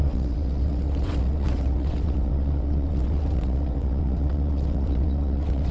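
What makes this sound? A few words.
cat toy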